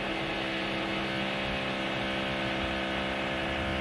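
A steady hum at several fixed pitches, holding level without change.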